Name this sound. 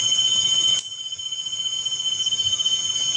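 insects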